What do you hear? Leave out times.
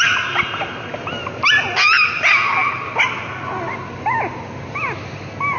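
Shih Tzu puppies yipping and whimpering in short, high-pitched calls.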